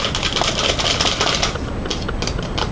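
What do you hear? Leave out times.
Crinkling and tearing of a small foil sachet being opened and squeezed out by hand, in bursts of crackly rustling.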